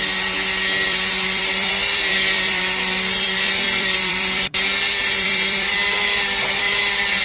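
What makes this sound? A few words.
chainsaw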